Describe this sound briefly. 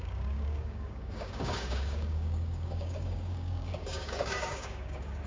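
Clark forklift's propane engine running.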